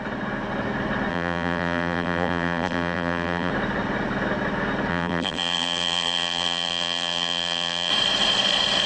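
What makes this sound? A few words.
lathe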